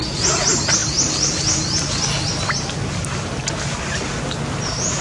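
A bird calling: a quick run of about a dozen short, high, rising notes, about five a second, over the first two and a half seconds, and one more such note near the end, over a steady low outdoor background hum.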